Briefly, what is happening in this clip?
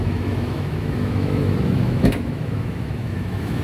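A vehicle engine runs steadily at idle close by.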